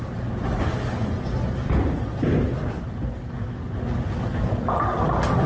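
Bowling ball rolling down a wooden lane with a low rumble, then hitting the pins: two sharp crashes about one and a half seconds in.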